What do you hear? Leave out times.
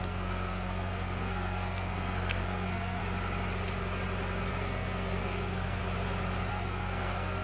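Heavy machine's diesel engine running at a steady speed, an even low hum with no revving.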